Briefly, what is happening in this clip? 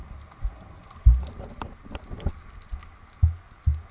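Underwater sound through a hand-held action camera.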